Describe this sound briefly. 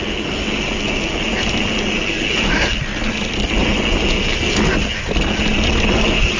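Mountain bike rolling fast down a dirt flow trail: tyre rumble and wind rushing over the microphone.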